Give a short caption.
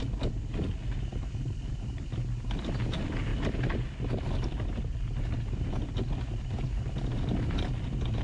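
Wind rumbling on the camera microphone as a mountain bike rides fast down a dirt forest trail, with tyre noise on the dirt and frequent knocks and rattles from the bike going over roots and rocks.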